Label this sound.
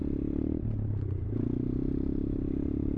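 motorcycle engine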